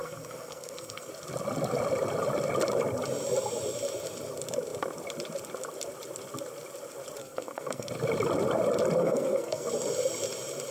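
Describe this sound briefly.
Scuba diver breathing through a regulator underwater.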